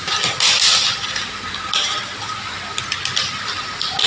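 Handling a Sanwa YX360TRF analog multimeter's range selector and test probes: scattered sharp plastic clicks and taps, a few small ticks in the middle and the loudest pair of clicks near the end.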